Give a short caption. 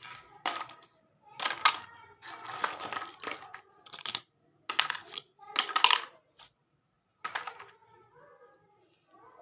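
Small plastic toy kitchen pieces clattering and clicking against each other as hands rummage through a heap of them: irregular knocks and rattling.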